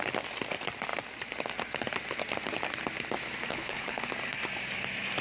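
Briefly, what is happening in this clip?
Falling wet snow and sleet pattering, with many sharp ticks of pellets striking close by. A tow truck drives past on the wet, slushy road.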